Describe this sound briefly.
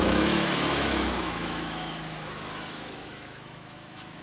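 Predator 3500 inverter generator's small single-cylinder gasoline engine running just after an electric start.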